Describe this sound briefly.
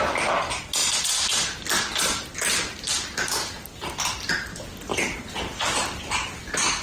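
A kitten grooming itself, licking and nibbling at its fur with an irregular run of soft wet clicks and smacks that comes in clusters.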